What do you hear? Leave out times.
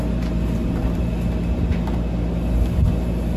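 A steady low mechanical hum in a small room, with faint handling noise as a full-face motorcycle helmet is lifted off.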